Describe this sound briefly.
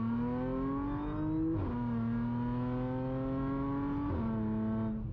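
Audi S4's supercharged 3.0-litre V6 with AWE exhaust and test pipes, heard from inside the cabin, accelerating through the gears.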